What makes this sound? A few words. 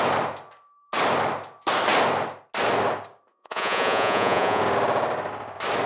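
rifle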